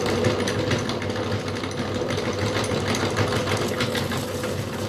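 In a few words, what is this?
meat grinder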